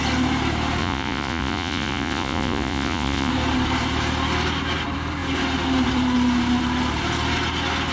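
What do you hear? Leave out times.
Swaraj 855 tractor's three-cylinder diesel engine running under steady load while powering a Shaktiman silage harvester that chops standing maize and blows it out through its spout.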